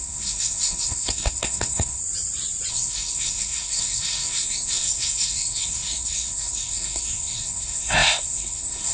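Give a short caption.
Steady high-pitched insect chirring.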